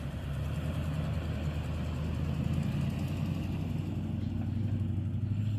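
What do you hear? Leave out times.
2003 Toyota Land Cruiser's 4.7-litre V8 pulling through loose sand.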